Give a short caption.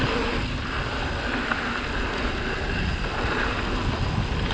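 Wind buffeting a GoPro's microphone on a mountain bike ride, over the rumble of the tyres on the trail. The noise is steady and heaviest in the lows.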